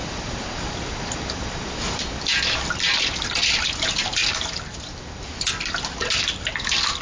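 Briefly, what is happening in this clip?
A large white dog lapping water from a stainless steel bowl.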